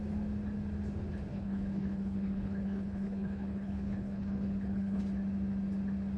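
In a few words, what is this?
bus engine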